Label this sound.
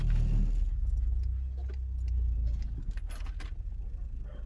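car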